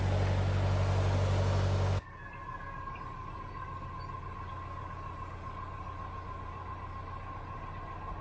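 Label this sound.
boat engine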